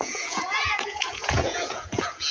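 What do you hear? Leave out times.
Indistinct background voices with no clear words, over scattered clicks and repeated low thumps.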